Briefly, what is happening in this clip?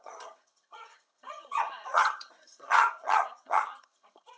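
A small dog begging for food, first making soft wavering whines.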